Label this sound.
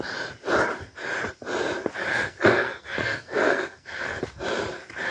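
breathing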